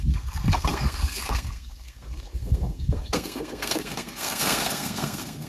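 Bamboo raft being poled through water: sloshing and splashing around the pole and raft, with scattered irregular knocks. A heavy low rumble fills the first half, and the splashing hiss is strongest a little before the end.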